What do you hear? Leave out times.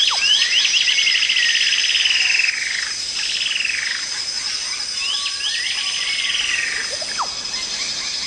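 Amazon rainforest ambience: a steady high-pitched insect drone.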